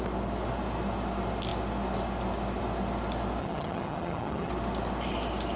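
Steady low mechanical hum with an even background hiss, the constant noise of a small room, with a few faint light clicks scattered through it.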